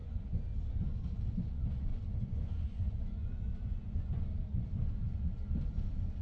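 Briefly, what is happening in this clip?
Cabin noise of a 2012 Hyundai New Super Aerocity city bus under way: a steady low rumble from its C6AE compressed-natural-gas engine and the road.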